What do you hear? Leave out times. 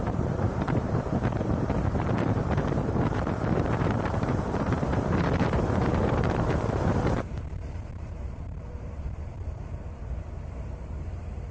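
Scania K410 coach running at speed, heard from on board.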